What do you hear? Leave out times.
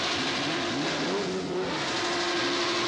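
Sport motorcycle engine revved and held at a steady high pitch.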